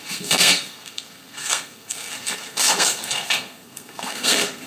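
Skateboard decks and their packaging being handled: a sharp knock about half a second in, then several short rustles of wrapping and cardboard about a second apart.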